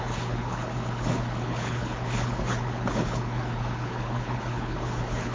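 Red conté crayon scratching over tinted xuan paper in short, irregular drawing strokes, over a steady low hum.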